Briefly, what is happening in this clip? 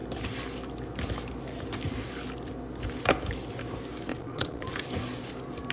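Silicone spatula stirring raw shrimp in a spice marinade in a plastic bowl: wet squishing with irregular light clicks and taps.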